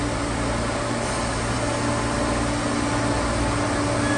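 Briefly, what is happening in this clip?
MTR East Rail Metro-Cammell (MLR) electric train.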